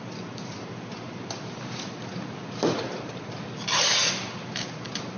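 White athletic tape being pulled off its roll: a short, loud ripping sound about three and a half seconds in, preceded a second earlier by one sharp click, with faint handling ticks around it.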